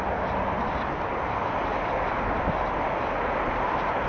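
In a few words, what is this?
road traffic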